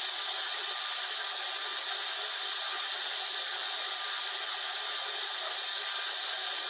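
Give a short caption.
CNC router spindle running and its bit cutting a rotating Styrofoam (EPS) block: a steady, unbroken hiss with thin, steady whining tones on top.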